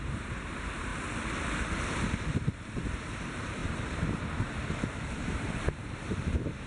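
Strong wind buffeting the camera's microphone: a loud, uneven low rumble that gusts and drops over a steady hiss.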